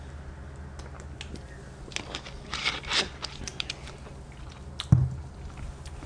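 Close handling sounds: scattered rustles, crackles and clicks, with one sharp thump about four and a half seconds in, over a steady low hum.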